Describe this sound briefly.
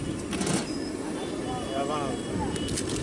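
Street background of steady traffic and crowd noise.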